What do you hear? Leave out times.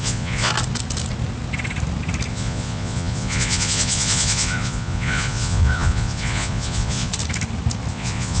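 Birds calling in a few short runs of about three notes each, over faint intermittent crackling and an occasional light clatter.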